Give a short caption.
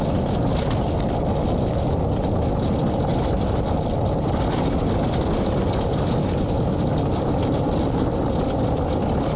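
Four-wheeled dog-team training rig rolling fast over a dirt trail: a steady rumble of tyres on earth, rattling metal frame and wind on the microphone, with a few sharp knocks from bumps.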